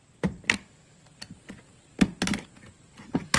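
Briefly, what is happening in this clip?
Utility knife cutting a hole through a thin plastic jug, with the jug handled on a wooden workbench: an irregular run of sharp clicks, snaps and knocks, about a dozen in all.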